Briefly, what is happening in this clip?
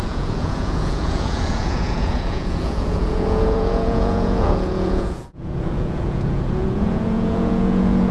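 Audi RS3's five-cylinder engine heard from inside the cabin at motorway speed, with heavy wind and road noise.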